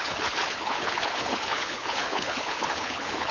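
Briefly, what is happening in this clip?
Shallow river water splashing and rushing as a group of wild boar, adults and young, wade across a stony riverbed. The rush is continuous, dotted with many small splashes.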